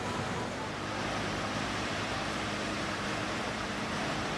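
Diesel engine of a MAN concrete mixer truck running at steady revs as the truck drives along the road, with a steady rush of road noise.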